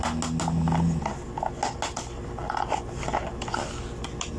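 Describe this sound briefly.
Small plastic doll accessories being handled, clicking and tapping against each other.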